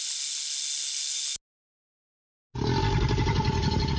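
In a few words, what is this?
snake, caiman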